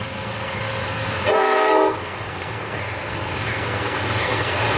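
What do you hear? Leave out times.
Diesel freight locomotive air horns sounding the grade-crossing signal of long and short chord blasts, over the rumble of passing trains. The first sequence ends in a long blast whose pitch falls as the locomotive passes.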